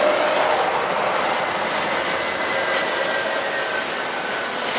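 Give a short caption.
Norfolk Southern diesel locomotives passing close by at the head of a freight train: engines running with a low hum and wheels rolling on the rails. A thin squealing tone slides slowly down in pitch, and a few short loud bursts of noise break through.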